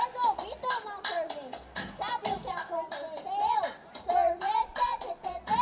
Av. Paulista - Bela Vista, São Paulo - SP, 01310-300, Brasil - Show de crianças (Mc Maqueen e Mc Cafezinho) durante a manifestação Lula Livre
Gravação de campo da paisagem sonora do show de crianças (Mc Maqueen e Mc Cafezinho) durante a manifestação intitulada "Ato da Jornada Lula Livre". Feito com o gravador Tascam DR40, em um ambiente aberto, não controlável, com dezenas de pessoas.